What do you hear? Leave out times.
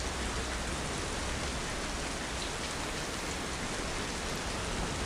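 Steady rain falling: an even hiss of rainfall with faint scattered droplet ticks.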